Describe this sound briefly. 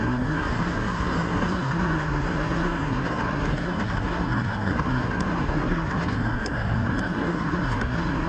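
Motor vehicle engine running steadily, its pitch drifting slightly up and down.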